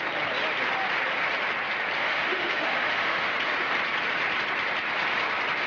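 Studio audience applauding, a dense, steady clapping.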